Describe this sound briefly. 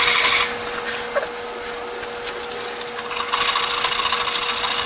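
Sandpaper being rubbed by hand over a thin wooden ukulele panel, a steady scratchy hiss of sanding strokes.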